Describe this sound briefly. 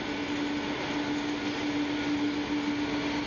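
Bombardier Dash 8-400's twin Pratt & Whitney PW150A turboprop engines running at taxi power, a steady drone with one even, held tone over a constant rush of noise.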